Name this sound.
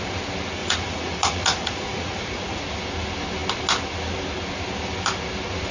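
makeup compact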